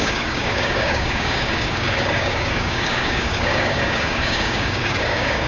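Bicycle on an indoor trainer whirring steadily as the rider pedals at about 90–100 RPM under moderate load.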